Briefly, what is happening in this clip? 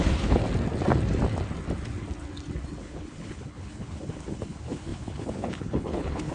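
Wind buffeting the microphone of a camera riding along on a moving e-bike.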